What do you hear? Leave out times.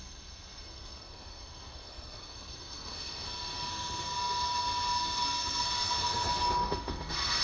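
Freight cars rolling past on the rails with a steady low rumble.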